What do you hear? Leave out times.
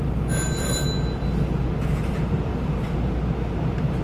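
Nankai 8300 series electric train standing at a station platform, heard from the cab: a steady low hum.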